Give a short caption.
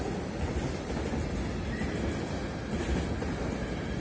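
EU07 electric locomotive passing close at the head of a loaded container freight train.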